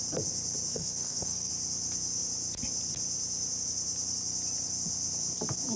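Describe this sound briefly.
Steady, shrill chorus of insects, a continuous high-pitched buzzing drone.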